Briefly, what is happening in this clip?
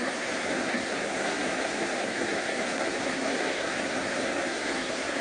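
Steady rush of flowing water, like a stream or running channel.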